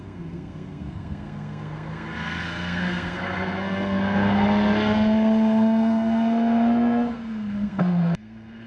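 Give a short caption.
Vintage racing car engine at full throttle, growing louder as it comes closer.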